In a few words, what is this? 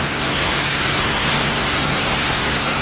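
compressed air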